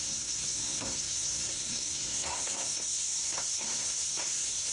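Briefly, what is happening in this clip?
Sliced onions and garlic sizzling in hot oil in a metal pot, a steady hiss.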